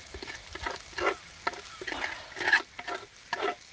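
A steel ladle scraping and stirring beef pieces frying in a black iron wok, in repeated strokes about two a second, over the sizzle of the frying meat.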